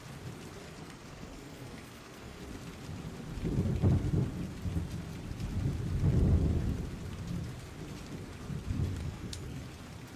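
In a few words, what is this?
thunderstorm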